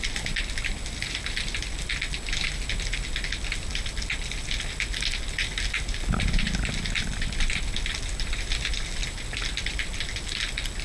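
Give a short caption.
Underwater crackling over a rocky, weed-covered seabed: a dense, irregular scatter of small sharp clicks, a few louder than the rest, typical of snapping shrimp.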